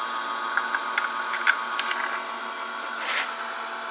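Steady electrical hum made of several held tones over a faint hiss, with a few faint clicks in the first half and a short breathy puff about three seconds in.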